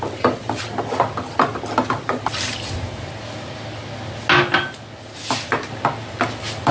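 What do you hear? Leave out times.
A spatula stirring and scraping a thick white sauce in an aluminium saucepan.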